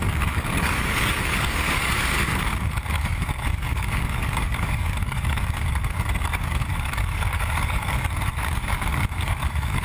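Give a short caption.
Loud, steady wind rush buffeting a body-mounted camera's microphone in skydiving freefall.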